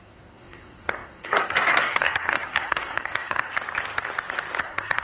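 Audience applauding: clapping starts about a second in and quickly swells into full applause.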